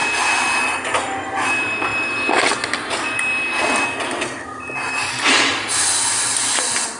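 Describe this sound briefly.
Tyre-shop work noise: a continuous hiss like compressed air, broken by a few sharp metallic knocks.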